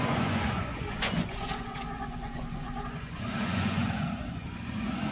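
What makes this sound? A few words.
car engine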